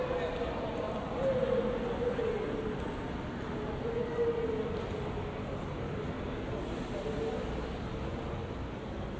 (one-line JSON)
{"title": "Bolonia, Włochy - Announce trains", "date": "2016-12-14 12:41:00", "description": "Announce trains ( binaural)", "latitude": "44.51", "longitude": "11.34", "altitude": "47", "timezone": "GMT+1"}